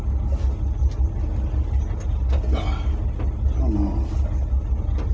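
Pickup truck engine idling while it warms up, a steady low-pitched hum heard from inside the cab.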